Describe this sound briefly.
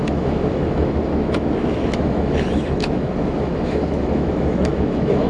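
Steady low drone of a boat's engine running, with wind noise on the microphone. A few sharp clicks come through at scattered moments.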